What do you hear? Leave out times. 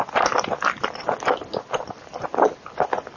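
Close-miked eating sounds: chewing and biting chewy rice cakes and glass noodles in a creamy rosé sauce with melted cheese, giving dense, quick, wet, sticky mouth clicks.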